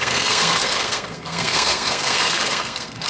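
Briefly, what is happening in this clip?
Hand chain hoist being pulled hand over hand to lift a steel smoker tank, its chain rattling and clattering almost continuously, with a few brief lulls.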